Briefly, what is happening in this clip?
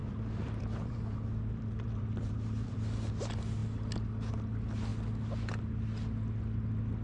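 Steady rush of river water around a wading angler, with wind on the microphone and a low steady hum.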